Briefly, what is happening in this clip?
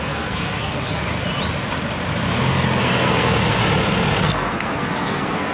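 Scattered short, high chirping call notes from a flock of Japanese grosbeaks feeding on the ground, over a steady background hum.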